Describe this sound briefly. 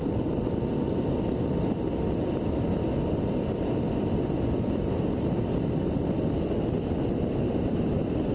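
Motorcycle cruising at a steady speed: the engine's drone, with a faint hum that drifts slowly in pitch, under loud wind rushing over the camera microphone.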